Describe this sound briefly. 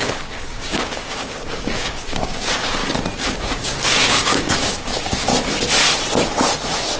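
Hands working a dark upholstery seat cover over its padding: rustling and rubbing of the material.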